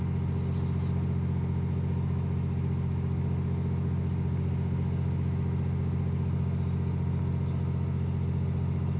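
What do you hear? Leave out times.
A fishing boat's engine running steadily with a deep, even hum and a thin high whine above it.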